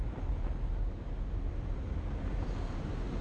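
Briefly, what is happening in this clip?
Wind rushing through the open door of a skydiving jump plane in flight, buffeting the helmet camera's microphone.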